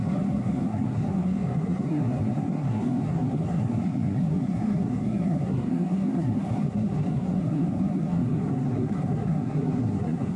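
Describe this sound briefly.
Steady drone of an airliner's jet engines and rushing air, heard inside the passenger cabin.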